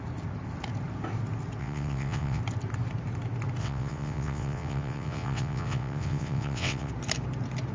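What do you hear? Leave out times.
A dog chewing and crunching on a whole raw fish: scattered sharp clicks and cracks of teeth on skin and bone. A steady low engine drone runs underneath.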